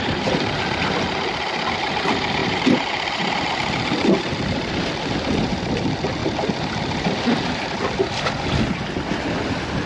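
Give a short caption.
Steady wind and water noise around a small open boat, with a few short light knocks.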